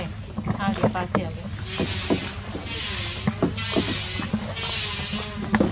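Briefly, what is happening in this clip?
A wooden oar stroking through the water of a small hand-rowed boat.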